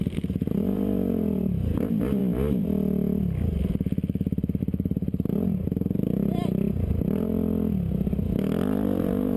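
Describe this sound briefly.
Yamaha YZ250F's 250cc four-stroke single-cylinder engine revving hard as the dirt bike is ridden. The pitch rises and drops over and over as the throttle is opened and closed.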